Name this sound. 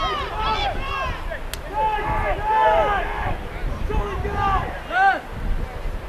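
shouting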